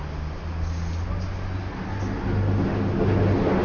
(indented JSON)
{
  "title": "Saint-Denis-lès-Martel, France - cars on woden bridge",
  "date": "2015-07-23 16:48:00",
  "description": "cars passing over the wooden bridge, children playing in the nearby river",
  "latitude": "44.93",
  "longitude": "1.67",
  "altitude": "114",
  "timezone": "GMT+1"
}